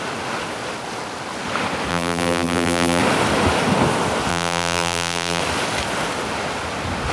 You decided to go for a walk along the seaside via Riba Nemesi LLorens. At Punta des Baluard, it is a tight hairpin bend and there is no pavement. So here is your choice: either you get splashed by the sea that is hitting and copiously washing the street, or crashed by the many vehicles - cars and above all scooters and quads - that noisily run through the town.